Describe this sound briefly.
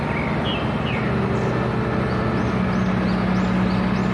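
Truck-mounted crane's engine running steadily, its speed shifting a few times.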